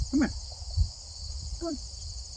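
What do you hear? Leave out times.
A chorus of crickets chirring in a steady, high-pitched trill, with low rumbles now and then.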